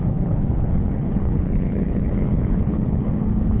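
Suzuki GSX-R600 sportbike's inline-four engine running at a steady cruise with wind and road noise, heard from on the moving bike.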